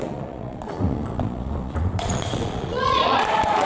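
Table tennis ball clicking sharply off paddles and the table in a rally, a knock every half second or so, with more clicks near the end. In the last second a voice calls out loudly over the clicks.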